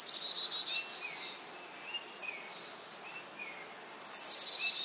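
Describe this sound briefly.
Birds calling and singing.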